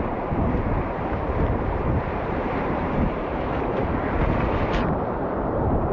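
Muddy whitewater rapids rushing and churning close around a kayak, a steady loud noise, with wind buffeting the microphone.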